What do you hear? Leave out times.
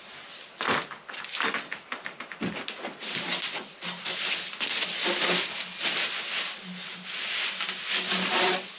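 Stainless steel exhaust pipes and parts being unpacked and handled.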